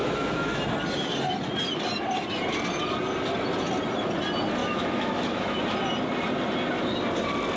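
Caterpillar D9H crawler bulldozer travelling on its steel tracks: continuous clanking of the track links with scattered high squeals, over the steady run of its diesel engine.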